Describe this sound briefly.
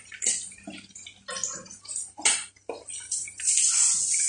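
Chicken pieces deep-frying in a pot of hot oil, with an egg frying in a pan.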